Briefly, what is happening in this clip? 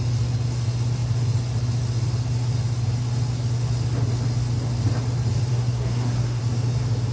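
Steady low background hum, even and unchanging.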